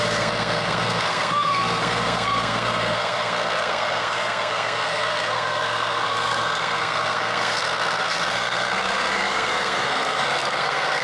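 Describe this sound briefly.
Fiat 640 tractor's diesel engine running steadily under load as it pulls a heavily loaded sugarcane trailer through soft ground, its revs rising and falling.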